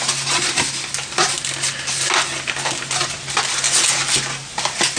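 Cardboard booster box being opened by hand, its lid flap lifted and handled: a few sharp taps and rustles of cardboard over a low steady hum.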